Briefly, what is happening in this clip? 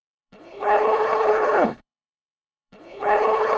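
Grizzly bear call played on a loop.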